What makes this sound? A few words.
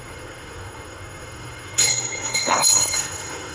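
nail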